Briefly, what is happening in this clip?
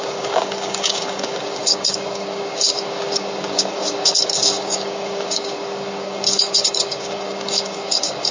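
Small hard plastic model-kit parts clicking and rattling as they are handled, picked out of a clear plastic case and pressed together: scattered sharp clicks and short rattling clusters.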